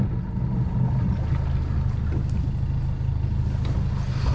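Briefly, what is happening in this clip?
Small boat's outboard motor idling steadily.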